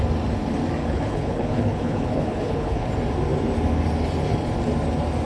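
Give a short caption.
Bodor laser cutting machine running as it cuts leather: a steady mechanical hum and rumble.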